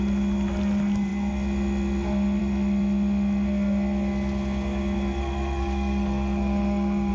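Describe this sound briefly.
Skyfire SVM-2 CNC mill cutting an aluminium block under flood coolant: the spindle and cutter make a steady, even pitched hum with a wash of spraying coolant.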